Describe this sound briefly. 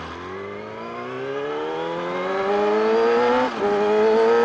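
Yamaha R6 inline-four engine under the rider, accelerating hard through several upshifts with a short break at each gear change.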